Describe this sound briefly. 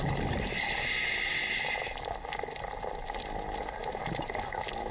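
Scuba diver breathing through a demand regulator underwater.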